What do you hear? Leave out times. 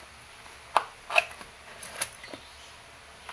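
Cardboard pistol box being handled and opened by hand, with a few sharp taps and knocks.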